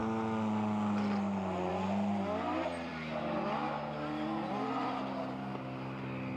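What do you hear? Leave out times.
Mk1 Ford Escort rally car's two-litre engine being driven hard, its note rising and falling again and again through gear changes and corners.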